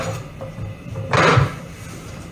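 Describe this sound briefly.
Kitchen clatter: a handful of sharp knocks of utensils and produce set down and handled on a wooden cutting board and counter.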